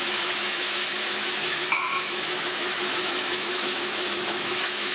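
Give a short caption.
Onions frying in a steel kadhai, stirred with a metal spoon that clicks and scrapes against the pan, over a steady hum from a running kitchen appliance.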